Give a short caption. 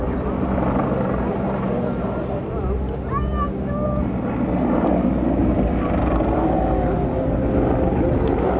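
Eurocopter EC175 twin-turbine helicopter flying display manoeuvres overhead.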